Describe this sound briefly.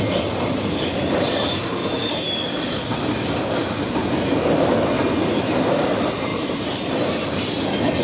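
Union Pacific intermodal freight train's container cars rolling past: a steady rumble and clatter of steel wheels on rail with a faint high wheel squeal.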